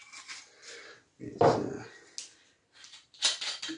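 A glass bottle and glassware being handled on a table: one sharp knock about one and a half seconds in, with faint clinks and scrapes around it, the bottle of gin being picked up to pour.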